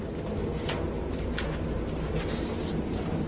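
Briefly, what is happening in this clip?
Steady low rumble and hum of an indoor shooting range's ventilation, with scattered faint clicks and knocks of gear on the bench.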